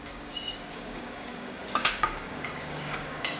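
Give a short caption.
Metal cutlery clinking and scraping against dishes and pans.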